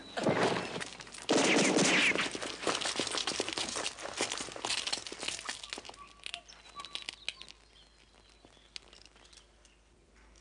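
Loud bursts of gunfire in the first two and a half seconds, followed by rapid scattered shots that thin out and fade over the next few seconds, with a few faint bird chirps near the end.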